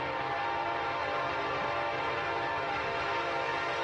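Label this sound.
train horn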